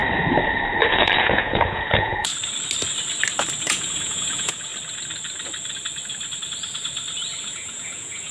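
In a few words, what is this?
fish splash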